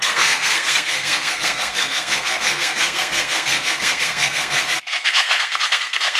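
Sandpaper rubbing against a wooden saw handle, hand-sanded with the grain in quick, even back-and-forth strokes. The strokes break off briefly about five seconds in, then go on.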